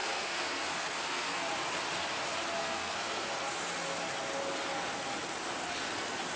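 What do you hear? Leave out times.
Steady hiss of rain and tyres on a wet road as a long, loaded semi-trailer truck and motorcycles roll past.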